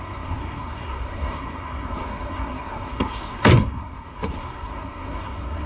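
A single sharp knock about three and a half seconds in, with a light click just before it and a softer knock after, over a steady low rumble.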